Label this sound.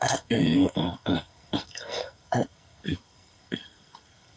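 lighter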